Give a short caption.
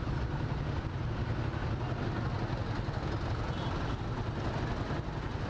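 Suzuki Raider 150R single-cylinder motorcycle engine running at low speed in slow, congested traffic, under a steady low rumble of surrounding vehicles.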